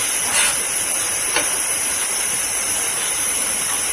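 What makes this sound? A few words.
spoon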